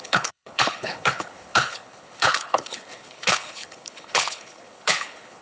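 A wedge being hammered into a log to split it along the grain for ski boards: about a dozen sharp wooden knocks, roughly two a second, unevenly spaced.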